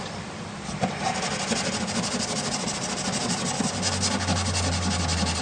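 Toothbrush bristles scrubbing a baking soda and bleach paste into the rubber door seal of a front-loading washing machine, in quick back-and-forth strokes to lift black mould.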